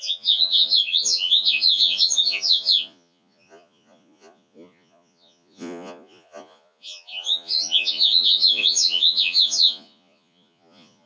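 A kecial kuning (Lombok white-eye) singing its fast, tightly packed 'ciak' chatter of high notes in two bouts of about three seconds each, with a pause of about four seconds between them.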